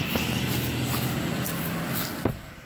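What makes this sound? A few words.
garbage truck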